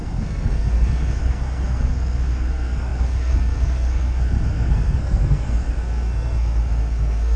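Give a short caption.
Steady low rumble of a vehicle driving along a paved road, heard from a camera mounted on it.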